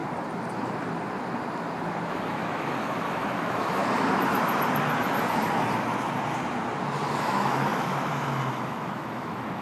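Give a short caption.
Road traffic.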